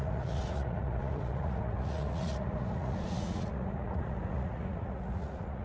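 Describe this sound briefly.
Jet boat's outboard engine running steadily at low speed.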